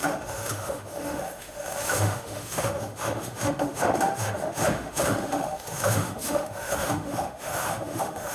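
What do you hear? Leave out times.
Spokeshave cutting along a beech table leg in repeated quick strokes, a dry rasping sound of the blade shaving the wood.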